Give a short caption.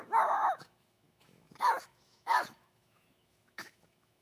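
A dog barking repeatedly in short, sharp barks and yips.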